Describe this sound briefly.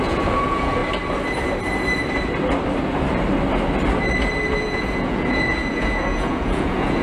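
Passenger carriages of a diesel-hauled train rolling slowly past with a steady rumble and rattle of running gear. Their steel wheels give off short, high-pitched squeals that come and go again and again.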